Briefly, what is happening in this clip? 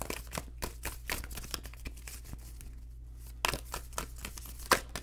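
Round tarot cards being shuffled and spread out on a table.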